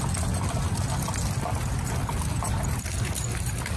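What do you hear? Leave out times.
Footfalls of a large pack of leashed dogs walking on asphalt: a rapid, irregular run of many small clicks from their claws and paws, over a steady low rumble.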